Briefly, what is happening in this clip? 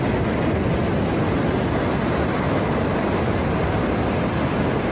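Ocean surf washing up a sandy beach: a steady rush of small breaking waves.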